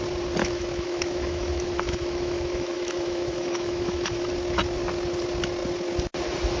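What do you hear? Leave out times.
A steady low hum runs throughout, with a few light, sparse metal clicks and taps as the steel vise jaws are handled on the fixture plate.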